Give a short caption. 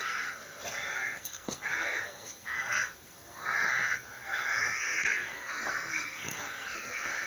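Crows cawing over and over, call after call throughout, with a few sharp clicks in between.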